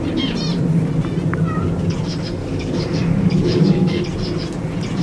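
Small birds chirping in quick repeated notes, a dense run of about four chirps a second starting about two seconds in, over a steady low hum.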